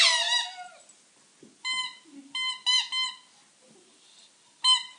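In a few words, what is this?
dog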